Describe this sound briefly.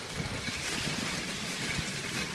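Wooden dog sled running over packed snow, its runners hissing and scraping steadily, with a few knocks and bumps from the sled.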